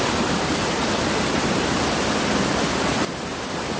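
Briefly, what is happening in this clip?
Rushing water of a small cascade pouring over rocks in a stream.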